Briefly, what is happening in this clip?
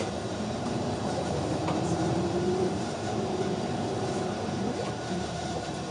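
Inside a city bus on the move: engine and road noise.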